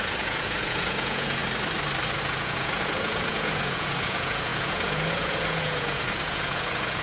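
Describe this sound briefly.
An engine idling steadily.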